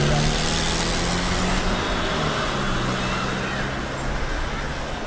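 City bus engine running with a steady low hum that fades near the end, over general street noise.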